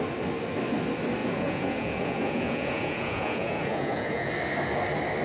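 Electric train running along the tracks, with rail and wheel noise and a faint high whine that rises slightly, then shifts lower about three and a half seconds in.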